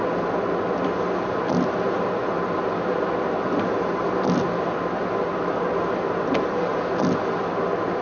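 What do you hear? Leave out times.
Car driving at expressway speed, heard from inside.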